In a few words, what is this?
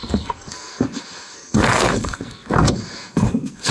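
sawmill head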